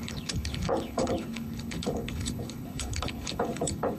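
Scattered light metallic clicks and clinks of a folding hex-key tool turning a screw down into the metal clamp of a conventional fishing reel's rod bracket.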